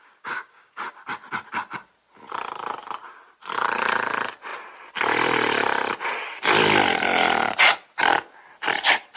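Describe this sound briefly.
Gorilla vocalising: a fast run of short grunts.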